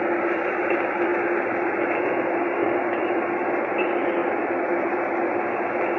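Ground chilli spice paste frying in oil in a wok with a steady sizzle, stirred with a metal spatula that gives a few light scrapes against the pan.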